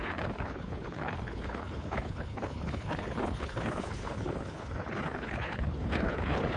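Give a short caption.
Loud wind buffeting the camera microphone while riding in an open cycle rickshaw: a steady, gusting rush, heaviest in the low end, that covers the street sounds.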